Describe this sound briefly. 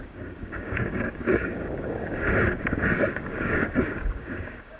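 Snow hissing and scraping under a rider sliding down an off-piste powder slope, coming and going unevenly as they turn. Several sharp knocks break through it.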